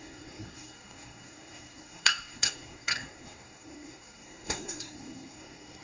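Metal spoon clinking against a ceramic bowl: three sharp clinks a little after two seconds in, then another near five seconds, over a faint steady hum.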